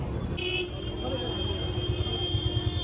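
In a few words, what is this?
vehicle horn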